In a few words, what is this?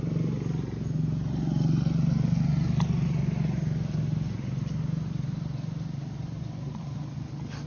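vehicle engine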